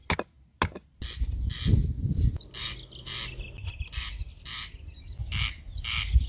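A stone striking the base of a metal antenna mast twice with sharp knocks, driving it into the ground. This is followed by a string of short scraping and rustling bursts, roughly every half second, as the antenna's telescopic arms are handled.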